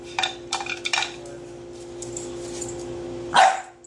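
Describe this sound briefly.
Welsh corgi licking an empty plastic food bowl, her tongue slapping and scraping it in quick, irregular strokes over a steady low hum.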